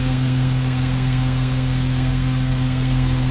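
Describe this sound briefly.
Steady low electrical hum under an even hiss: the noise floor of a blank stretch of audio tape, with no programme sound.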